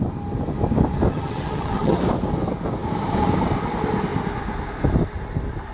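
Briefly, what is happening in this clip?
Class 323 electric multiple unit passing close along the platform at speed: rumble of wheels on the rails with a steady electric whine, and wind buffeting the microphone.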